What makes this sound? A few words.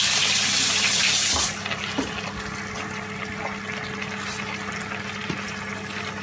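water tap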